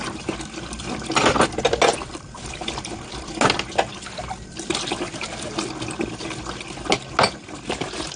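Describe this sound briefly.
Water running from a tap onto dishes being washed by hand, with scattered clinks and knocks of plates and pots against each other.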